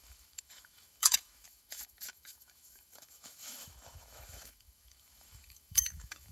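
Hands handling a small fire starter and setting things down on ice: scattered crunchy clicks and rustles, with a sharp crinkle about a second in and another near the end.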